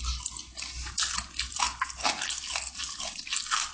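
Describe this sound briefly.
A person chewing and eating close to the microphone: a dense run of quick wet mouth clicks and smacks.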